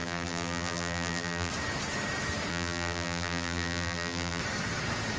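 Mitsubishi Diamond 1000 LS sheet-fed offset printing press running: a steady mechanical whir with a thin, constant high whine over it.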